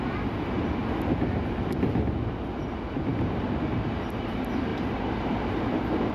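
KRL Commuter Line electric train running at speed, heard from inside the carriage: steady running noise of the wheels on the rails.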